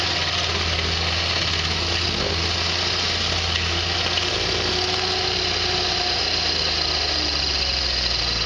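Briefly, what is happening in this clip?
Stump grinder's engine running hard as its toothed cutting wheel chews into a tree stump. The steady drone wavers in pitch as the wheel bites.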